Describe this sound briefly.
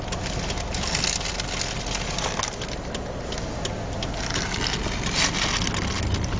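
Car cabin noise.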